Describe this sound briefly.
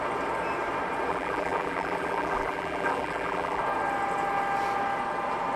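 Steady running hum of a Cincinnati 2ML horizontal milling machine, with a few steady high whining tones over it.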